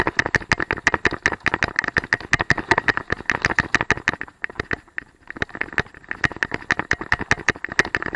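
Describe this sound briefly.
Mountain bike rattling and clicking as it runs fast down a rough dirt singletrack.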